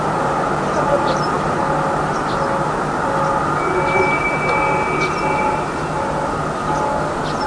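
KiHa 183 series diesel train running away into the distance, a faint steady hum, with small birds chirping now and then. A faint ding repeats a little more than once a second, and a thin steady high tone sounds for about two seconds midway.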